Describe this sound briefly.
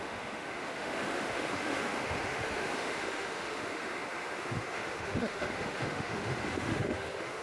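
Small sea waves washing and breaking in shallow water, with wind buffeting the microphone in irregular gusts.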